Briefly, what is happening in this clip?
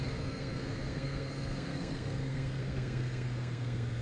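2014 Triumph Street Triple R's 675 cc inline-three engine running under way, with wind rush over the helmet microphone; its pitch slowly sinks as the bike rolls along.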